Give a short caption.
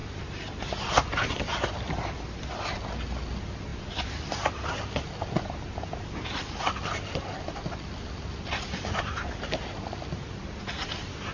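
Pages of a photobook being turned by hand.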